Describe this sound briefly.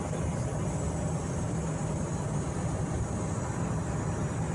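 Steady cabin noise inside a Cessna Citation Mustang jet on final approach: a low rumble of airflow and its twin Pratt & Whitney PW615F turbofans, with a thin, steady high whine over it.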